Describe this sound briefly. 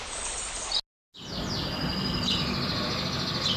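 Outdoor ambience.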